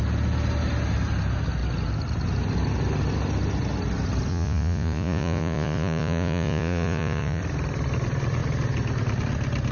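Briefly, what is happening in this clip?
A convoy of WWII German sidecar motorcycles with flat-twin engines runs at low speed.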